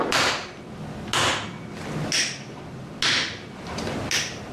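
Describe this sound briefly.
Cam cover screws on a Harley-Davidson Sportster being undone with a hex-bit driver.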